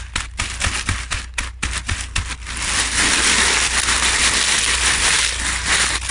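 Cheesy tortilla crisps being crushed by hand inside a plastic bag into fine crumbs: separate sharp crunching cracks for about three seconds, then a denser, steady crackle and rustle of crisps and bag.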